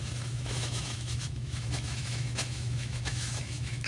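Paper napkin rustling and crinkling in short, irregular strokes as hands are wiped clean, over a steady low electrical hum.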